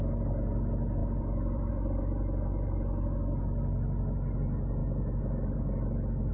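Opel car engine idling steadily, heard from inside the cabin: a constant low hum. It runs on a junkyard replacement ECU now accepted by the immobilizer.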